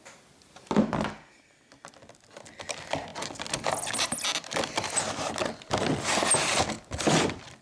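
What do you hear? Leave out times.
Stiff clear plastic clamshell packaging being handled close up, crinkling and crackling in irregular bursts with sharp clicks and a few dull thuds.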